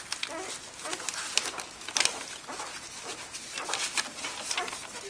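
Newborn Welsh Springer Spaniel puppies nursing, giving short squeaks and whimpers several times, over frequent small clicks and rustles from the squirming litter on newspaper bedding.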